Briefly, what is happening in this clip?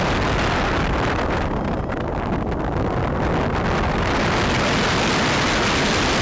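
Heavy wind buffeting the microphone of a camera on a mountain biker riding fast downhill on snow.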